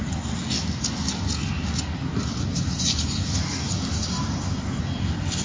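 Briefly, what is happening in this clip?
Folded paper units of a 3D origami model rustling and clicking as fingers handle and press the piece: many short, crisp ticks and scratches scattered irregularly throughout.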